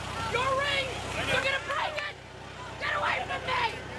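Several people talking and calling out over a backhoe's diesel engine idling steadily underneath.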